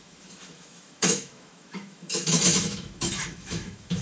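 Steel patch panel being stretched by hand to put more curve in its body line: a series of irregular metallic clunks, about half a dozen, each with a short ring from the sheet steel.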